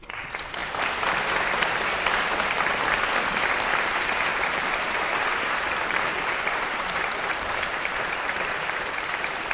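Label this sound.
audience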